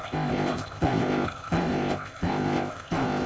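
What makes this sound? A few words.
espresso machine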